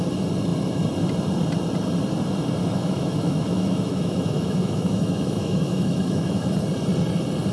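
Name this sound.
furnace burner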